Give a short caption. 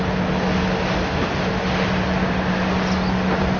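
Small ferry boat's inboard engine running steadily as the boat comes in, a low even hum over wind noise on the microphone.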